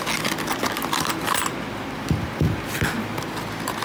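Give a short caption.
Stiff clear plastic blister pack of a padlock being handled and pried open.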